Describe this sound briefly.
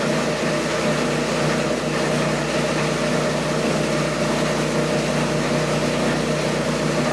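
SEM Model 2-SSD solid-state disintegrator running with its shredder and filtration system together, a loud, steady mechanical hum, as cell phones fed into the cutting chamber are ground into small particles.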